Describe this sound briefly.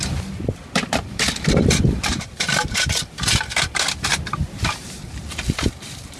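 Sections of a multi-piece travel fishing rod clicking and knocking together as they are handled and packed into a hard rod tube.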